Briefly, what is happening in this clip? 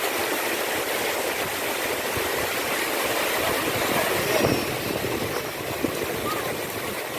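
North Sea surf.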